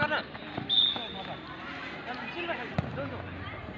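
A football kicked on a dirt pitch, with one sharp thud about three seconds in. Players and onlookers shout around it.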